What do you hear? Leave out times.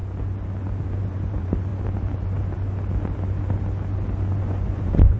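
Steady low hum of an old film soundtrack, with a few scattered horse-hoof thumps on dirt.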